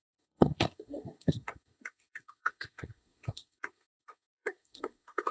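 Computer keyboard being typed on: an irregular run of short, sharp clicks picked up by a desk microphone, the first few about half a second in the loudest.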